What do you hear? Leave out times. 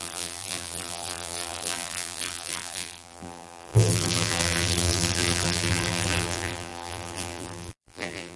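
Water running from a kitchen tap into the sink while rice and bulgur are washed.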